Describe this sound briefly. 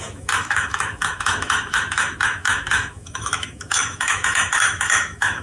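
Metal teaspoon stirring cream and chocolate in a small bowl, clinking quickly and repeatedly against the bowl's sides.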